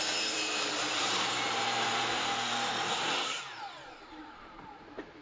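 DeWalt miter saw running and cutting through a cedar board. About three seconds in, the motor is switched off and the blade spins down with a falling whine.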